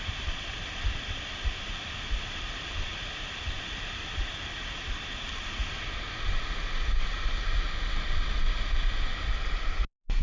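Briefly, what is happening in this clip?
Steady rush of flowing river water.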